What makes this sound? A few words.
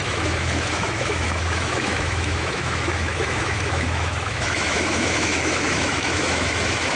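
motorboat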